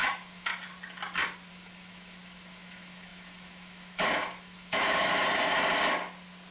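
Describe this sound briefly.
Stock AR-15 fitted with a Tac Trigger, firing.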